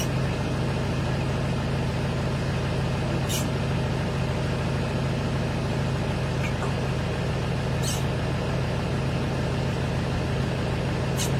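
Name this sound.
vehicle engine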